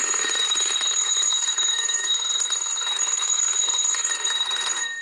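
Ramsey Coote bedwetting alarm's electric bell ringing continuously, the signal that moisture has reached its sensor pad. It cuts off near the end as the alarm is switched off.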